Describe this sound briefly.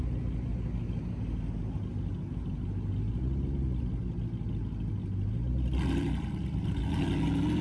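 Audi R8 supercar engine running loudly, its pitch rising and falling with repeated revs.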